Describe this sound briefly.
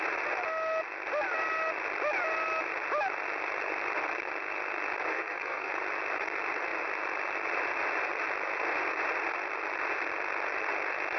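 Shortwave radio static on 4310 kHz heard through a receiver's narrow single-sideband passband: a steady hiss full of crackles.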